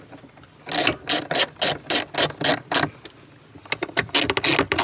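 Ratchet wrench clicking in quick even strokes, about four a second, while tightening a 12mm bolt on the passenger airbag mount. There are two runs of clicks, one from about a second in and one starting near the end.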